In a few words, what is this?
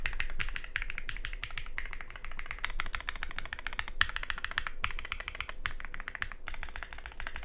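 mechanical keyboard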